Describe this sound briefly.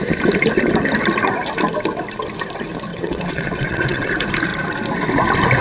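Underwater sound through a camera housing on a scuba dive.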